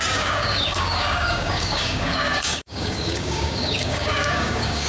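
Chickens clucking and calling, a run of short falling calls, over a steady low hum. About halfway there is a sharp click and a brief cut-out in the sound.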